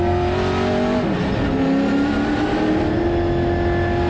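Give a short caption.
Outlaw late model's crate V8, heard from inside the car.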